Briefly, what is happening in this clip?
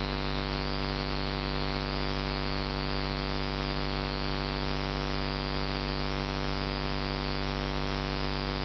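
Steady electrical hum with a constant hiss, and a faint wavering whine that slowly climbs in pitch.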